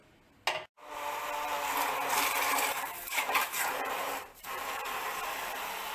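Electric hand blender with its chopper jar running, whirring and grinding food, after a sharp knock about half a second in. The motor starts loud and uneven, dips briefly near the end, then runs steadier.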